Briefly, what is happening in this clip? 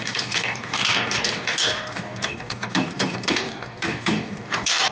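A metal-fronted snack vending machine being banged and shaken by hand.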